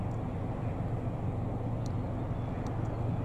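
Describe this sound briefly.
Steady low rumble of distant road traffic, even throughout, with a few faint high ticks.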